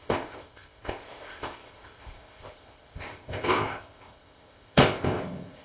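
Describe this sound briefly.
Scattered clicks and knocks of small objects being handled close to the microphone.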